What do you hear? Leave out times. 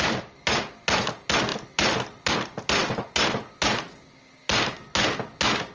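A hammer tapping on a 30 mm socket held against a bearing's outer race, driving the bearing into its bore.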